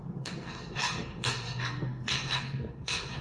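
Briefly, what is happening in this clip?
Small kitchen knife cutting through canned ham and striking a glass cutting board.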